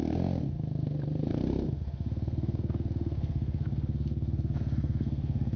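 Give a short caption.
Quad (ATV) engine running through its aftermarket exhaust pipe while it bogs through deep water, revving up in short bursts a few times and settling back between them.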